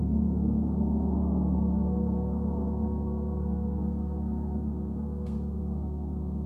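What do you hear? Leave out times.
Paiste Saturn planetary gong, tuned to D at 147.85 Hz, played in a steady sustained wash: a dense hum of many overlapping tones that does not decay.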